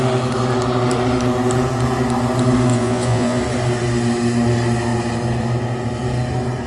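Several Rotax Micro Max race karts' small two-stroke engines running on the track together, their pitches overlapping and shifting slowly as they drive.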